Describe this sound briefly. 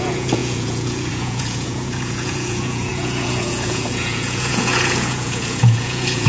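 Background voices of a work crew over a steady low engine hum and a diffuse hiss of activity.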